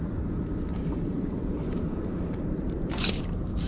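Steady low rumble on a fishing boat, with a short burst of hissing, swishing noise about three seconds in as the crappie rod is swept up to set the hook.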